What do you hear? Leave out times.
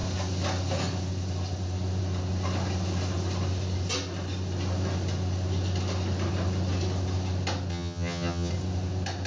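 Wok cooking on gas burners: a steady loud low hum under a continuous frying hiss, with a steel ladle scraping and clanking against black iron woks many times.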